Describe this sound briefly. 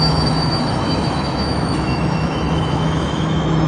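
MRT Jakarta Ratangga metro train running into the station alongside the platform and slowing to a stop.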